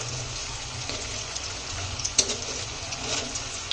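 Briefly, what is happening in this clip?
Cauliflower koftas deep-frying in hot oil in a kadhai.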